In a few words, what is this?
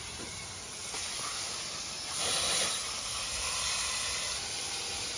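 water hose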